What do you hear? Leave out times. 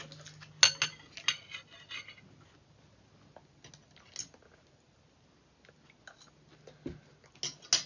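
Metal fork and spoon clinking and scraping against ceramic plates and bowls in scattered, irregular clicks, some with a short ring.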